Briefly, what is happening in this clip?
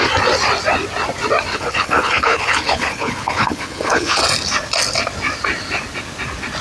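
Bernese mountain dogs panting softly.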